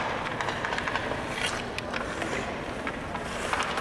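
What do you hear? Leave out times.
Ice hockey practice on the rink: skate blades scraping and carving the ice in repeated hissing swells, with sharp clacks of sticks and pucks scattered throughout.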